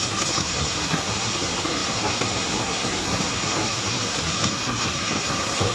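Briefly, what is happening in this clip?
Modenas NS200 motorcycle at highway speed: heavy wind rush over the microphone with the single-cylinder engine running underneath, easing off as the bike slows from about 150 to about 110 km/h.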